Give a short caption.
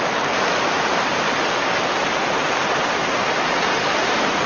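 Floodwater of a river swollen by typhoon rain rushing past, a steady, even noise of churning water.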